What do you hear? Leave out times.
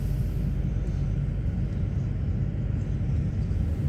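Steady low rumble of road and engine noise inside a moving bus.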